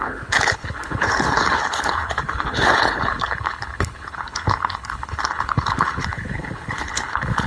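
Footsteps crunching over the stones of a creek bed, with irregular clicks of rock knocking underfoot.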